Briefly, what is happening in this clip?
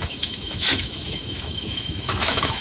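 Insects chirring steadily in the background.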